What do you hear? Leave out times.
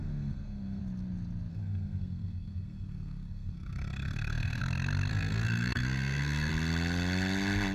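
Loud exhaust note of an R53 Mini Cooper S's supercharged 1.6-litre four-cylinder running through a straight-through exhaust with no muffler, heard at the tailpipes while driving. The engine pitch climbs and drops back several times as the car accelerates and eases off.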